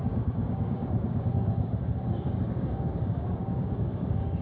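Steady low rumble of a vehicle's engine and road noise, heard from inside the moving vehicle in traffic. A faint short tone repeats a little more than once a second over it.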